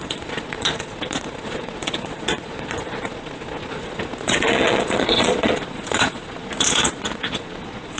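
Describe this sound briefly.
A cat chewing a raw Cornish hen leg, its teeth crunching through bone and meat in irregular, separate crunches.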